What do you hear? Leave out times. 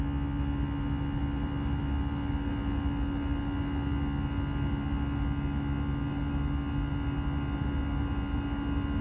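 Airbus A320-200's CFM56-5B turbofan engines heard from inside the cabin in flight: a steady drone with a strong low hum and several fixed higher whines over a rumble of rushing air.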